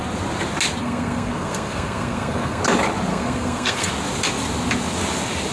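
A few sharp clicks and knocks, the loudest about three seconds in, over steady background noise: parts being handled in an opened refrigerator freezer while its evaporator fan motor is being replaced.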